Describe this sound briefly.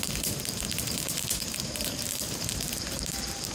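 Open fire of dry leaves and twigs crackling.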